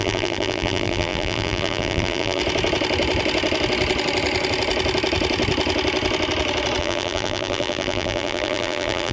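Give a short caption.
Small boat motor running steadily at an even speed.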